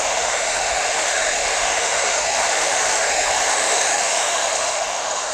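Passenger coaches of a train running past close at speed: a steady rushing noise of wheels on rail that fades near the end as the last coach goes by.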